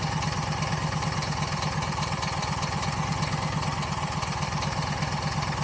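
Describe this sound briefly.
Cruiser motorcycle engine running as the bike rolls.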